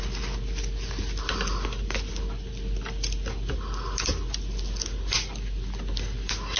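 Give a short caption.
A satin doll dress rustling and crinkling as it is worked onto a plastic fashion doll by hand, with light clicks of the doll's plastic limbs.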